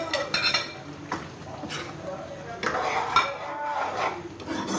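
Sliced okra tipped from a plate into a nonstick wok of yogurt masala, then stirred with a long metal spoon that scrapes and knocks against the pan. There are sharp clicks and scrapes in the first second and a longer run of stirring strokes from about three seconds in.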